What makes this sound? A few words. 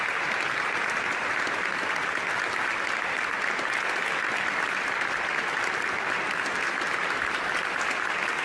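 applause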